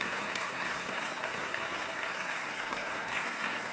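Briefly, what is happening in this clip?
Audience applauding steadily.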